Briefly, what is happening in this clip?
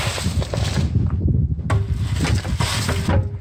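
Wet, gravelly concrete pouring out of the tipped drum of an old concrete mixer into a tub, a continuous gritty rush.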